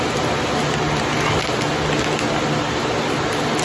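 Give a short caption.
Snack packaging being handled and opened by hand: soft rustling with a few brief clicks and crackles.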